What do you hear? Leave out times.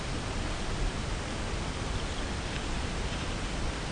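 Steady wind rumbling on the microphone, a constant low noise.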